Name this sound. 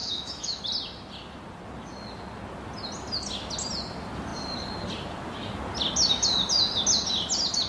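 bird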